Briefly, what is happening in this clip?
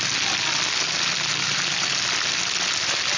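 Chicken pieces deep-frying in hot oil in a wide steel wok: a steady sizzle with fine crackling throughout.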